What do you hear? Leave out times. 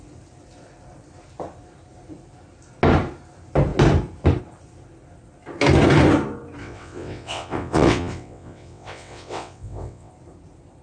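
Oven door, oven rack and a cast-iron skillet knocking and clanking as the skillet is lifted out of the oven and set down on a glass cooktop: a string of separate knocks.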